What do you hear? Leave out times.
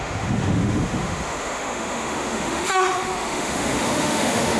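A freight train of flat wagons passing close by, its wheels running over the rails.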